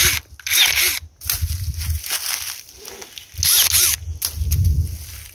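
Hand pruning shears cutting pear tree branches: three short cuts, at the start, about half a second in, and about three and a half seconds in. A low rumble comes between them.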